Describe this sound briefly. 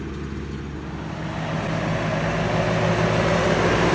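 Tractor engine running steadily under load while driving a star-type in-row orchard hoe, with a steady whine over the engine note.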